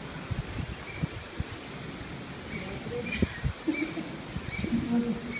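A bird chirping repeatedly in short, clear notes, about two a second from the middle on, over low rumbling from wind on the microphone.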